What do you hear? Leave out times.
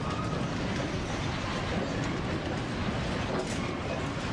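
Loud, steady rumbling and rattling of retired shinkansen display cars shaking on their rails during a strong earthquake.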